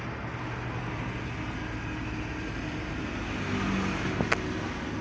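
Steady low hum and rumble of background noise that swells about three and a half seconds in, with a few sharp clicks near the end.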